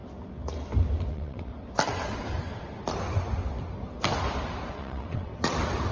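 Badminton singles rally: rackets hitting the shuttlecock five times, one sharp smack about every second and a quarter, each ringing out in the echoing hall, with thudding footwork on the court between shots.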